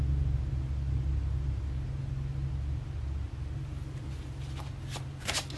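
A steady low background hum that eases a little after the middle. In the last second come a few faint rustles and clicks of tarot cards being handled.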